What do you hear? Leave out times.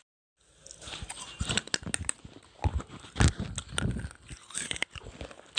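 Close-miked crunching and crackling of clay pots coated in sauce.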